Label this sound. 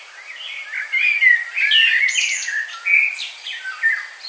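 bird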